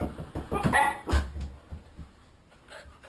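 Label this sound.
dog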